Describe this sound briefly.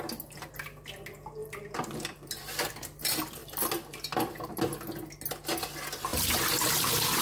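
Kitchen tap running steadily into a steel bowl of water in a sink.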